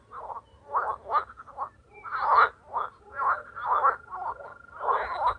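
A chorus of frogs calling from a reedy pond: overlapping calls, about two a second, going on without a break.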